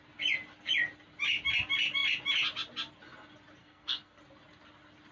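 Monk parakeet calling: three short falling squawks about half a second apart, then a fast run of chattering calls at about five a second, with a last single call about three and a half seconds in.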